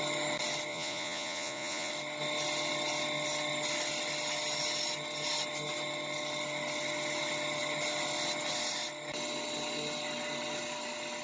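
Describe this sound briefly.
Wood lathe running with a steady motor whine while a hand-held turning chisel cuts into the spinning wooden spindle, a continuous scraping with frequent short catches.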